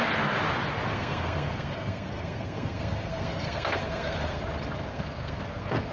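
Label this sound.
rumble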